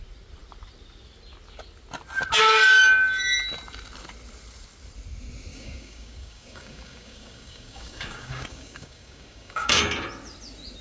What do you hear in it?
Sound effects > Objects / House appliances
Unlocking, opening, and closing an old rusty gate leading to a cemetery in the Scottish countryside. Recorded on a Samsung S20.
clang, clunk, creak, creaking, creepy, door, gate, hinge, metal, metallic, rust, rusty, screech